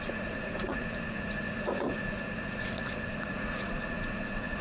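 Small plastic toy pieces handled on a wooden table: a few soft clicks, one about a second in and two close together about two seconds in, as a small pink plastic capsule is taken apart. A faint steady hum underneath.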